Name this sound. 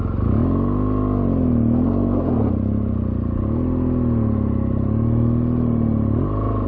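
motorcycle engine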